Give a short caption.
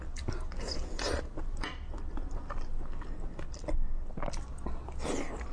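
Close-miked chewing of soft braised pork belly and rice, with irregular wet mouth smacks and clicks and a steady low hum underneath.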